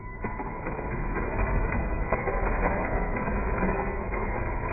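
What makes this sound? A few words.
RC truck motor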